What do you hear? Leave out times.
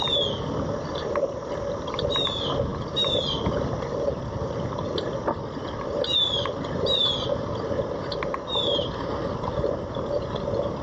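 Citi Bike being ridden.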